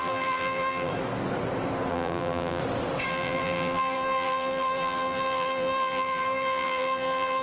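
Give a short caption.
CNC router spindle running at high speed while its bit cuts parts from a sheet of board: a steady whine with a clear pitch.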